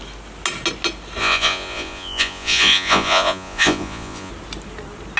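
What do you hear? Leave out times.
A knife blade scraping along a steel shashlik skewer as grilled meat rounds are pushed off it into a dish: an irregular string of short metallic scrapes with a few longer drawn-out ones.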